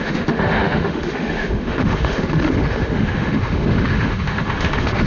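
Mountain bike ridden over wet roots and mud, heard from its action camera: a constant run of knocks and rattles from the bike over the bumps, loudest about one and a half seconds in, with wind buffeting the microphone.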